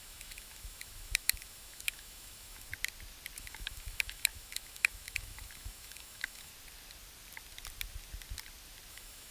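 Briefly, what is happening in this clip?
Slow footsteps crunching through thin snow and dry grass: irregular soft crackles and clicks, with low thumps of the footfalls and gear carried close to the body.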